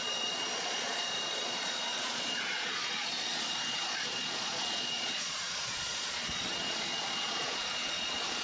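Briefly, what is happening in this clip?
Milwaukee cordless leaf blower running flat out with a steady high whine, blasting dust out of a laser water chiller's condenser coil.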